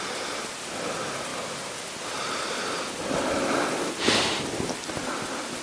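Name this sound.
footsteps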